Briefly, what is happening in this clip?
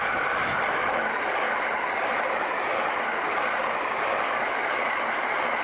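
A 683 series 4000 set coupled to a 681 series set, electric limited-express multiple units, passing at speed as a steady rush of wheel and rail noise with clatter over the rail joints.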